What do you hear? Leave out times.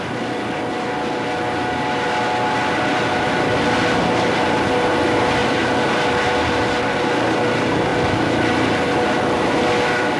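Eurocopter EC155 helicopter running on the ground, turbines and rotor turning, ready for take-off.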